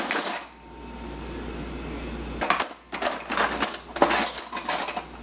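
Metal cutlery and utensils clinking and rattling as a hand rummages through a packed kitchen drawer. A short clatter at first, a lull of about two seconds, then a run of repeated clinks and rattles.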